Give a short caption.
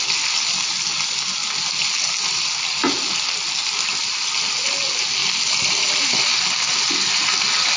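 Battered chicken pieces deep-frying in hot oil in a kadai, with a steady sizzle.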